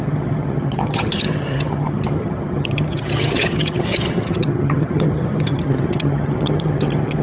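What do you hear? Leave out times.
Plastic pens and markers clicking and rattling against each other in a hand and being set down on a hard painted floor: a scatter of light clicks and small clatters over a faint steady hum.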